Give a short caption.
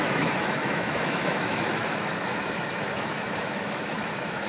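Large diesel tractor engine, the 19-litre Cummins of a Versatile eight-wheel-drive tractor, running steadily at idle and growing gradually fainter.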